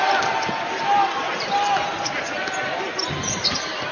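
Basketball being dribbled on a hardwood court during live play, heard low in the big reverberant arena over a murmur of crowd voices.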